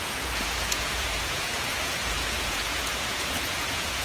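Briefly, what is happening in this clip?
Steady rain falling on the trees and a wet tee pad.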